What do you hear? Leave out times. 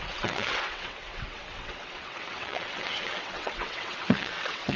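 A river swift rushing steadily.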